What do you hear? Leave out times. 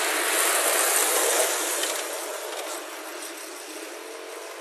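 A car passing on a road.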